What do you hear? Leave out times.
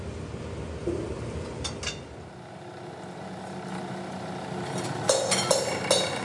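Steady hum of a power press running, with sharp metallic clinks and knocks as steel pieces are handled and set under its ram.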